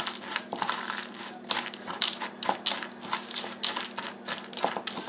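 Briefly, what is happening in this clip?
Slivered almonds and brown sugar being tossed together by hand in a small ceramic bowl: an irregular run of light clicks and rustles as the dry nut slivers rub and knock against each other and the bowl.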